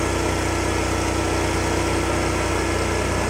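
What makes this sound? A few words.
sawmill engine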